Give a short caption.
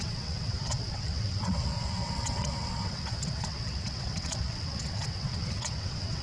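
Outdoor forest ambience: a steady high-pitched drone.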